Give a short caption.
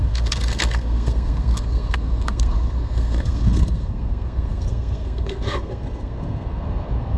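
Wind rumbling on the microphone.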